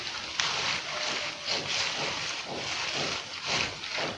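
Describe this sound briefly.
Hands sweeping and sorting through a heap of small snakehead (murrel) fish on bare, gritty ground.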